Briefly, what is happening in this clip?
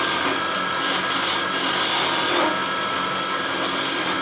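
Wood lathe spinning a wooden spindle while a hand-held turning chisel cuts into it: a continuous scraping hiss of the tool on the wood over the machine's steady hum.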